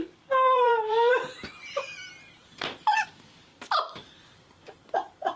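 A woman laughing hard: one long high-pitched squeal about half a second in, then a run of short, high gasping laughs.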